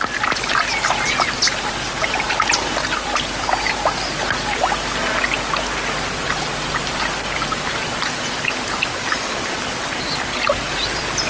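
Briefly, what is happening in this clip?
Leopards lapping water from a pool, a run of wet clicks and slurps, with short high chirps and whistles scattered through.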